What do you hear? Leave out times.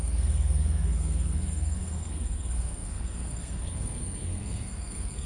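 Outdoor ambience: a steady high-pitched trill of insects such as crickets.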